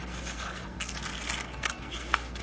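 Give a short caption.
Scissors cutting through construction paper in many short, irregular snips, over a steady low hum.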